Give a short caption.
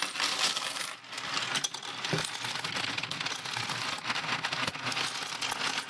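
Royal Sovereign FS-500 electric coin sorter running.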